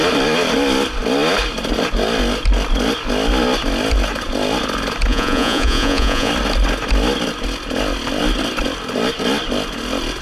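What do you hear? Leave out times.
Dirt bike engine revving up and down as the rider works along a rough trail, its pitch rising and falling continually. Frequent clattering knocks and thumps come through as the bike and helmet camera jolt over rough ground.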